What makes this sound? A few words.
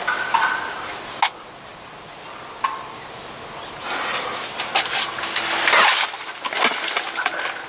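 turkey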